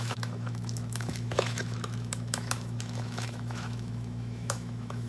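Plastic bubble mailer crinkling, with many small sharp crackles, as it is handled and worked open by hand without scissors.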